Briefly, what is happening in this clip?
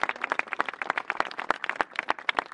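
A small crowd applauding: many hands clapping in a dense, uneven patter.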